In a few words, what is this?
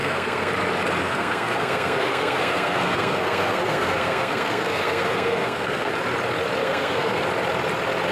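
4x4 engine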